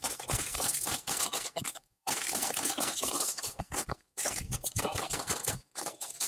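Dense crackling and rustling of cardamom leaves and stalks being torn and pulled up by hand, made of many quick sharp clicks. It stops abruptly a few times.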